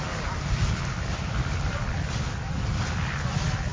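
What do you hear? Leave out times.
Lava fountains along an erupting basaltic fissure: a steady deep rumble with frequent sharp pops and cracks from bursting spatter. Wind buffets the microphone.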